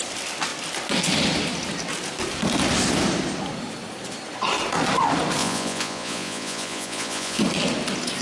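Aikido breakfalls: bodies slapping and thudding onto the tatami mats, about five times, each hit followed by a long echo in a large hall.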